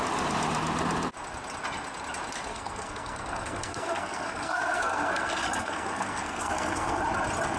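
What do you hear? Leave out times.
Electric tram running around a curve of street track.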